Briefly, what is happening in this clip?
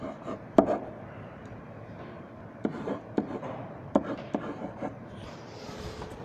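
A pen tapping and scratching on an interactive whiteboard while formulas are written, giving irregular sharp clicks with softer strokes between.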